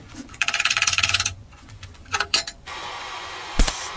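Steel square tubing handled on a steel workbench: a rapid rattle about a second in and a few clicks, then near the end a faint hiss and one sharp crack as a MIG welding arc strikes briefly.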